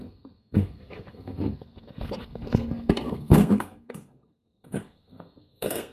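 A metal geocache box being handled and its lid unlatched and swung open: a series of sharp clanks and knocks with some rubbing, the loudest cluster a little past halfway.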